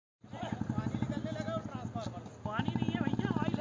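Bystanders talking over a steady, rapidly pulsing engine-like running sound, starting suddenly about half a second in.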